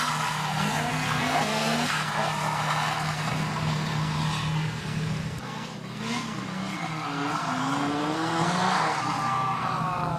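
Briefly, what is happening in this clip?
Nissan Silvia drift cars (S14 and S15) sliding through corners on a wet track, one after another. Their engines rev hard, rising and falling with the throttle, over continuous tyre noise.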